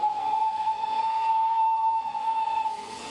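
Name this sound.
steam train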